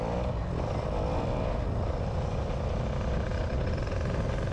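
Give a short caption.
Racing motorcycle engine at high revs, heard from a camera mounted on the bike.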